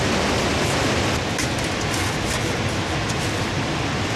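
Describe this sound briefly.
Steady rush of a river, with scattered knocks and clicks of cut bamboo being handled.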